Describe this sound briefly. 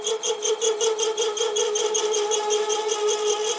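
Small Sieg SC4 bench lathe turning a cast iron piston.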